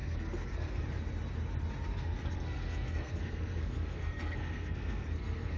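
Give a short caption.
Volvo EC300 excavator's diesel engine running steadily, heard from inside the operator's cab as a low, even drone.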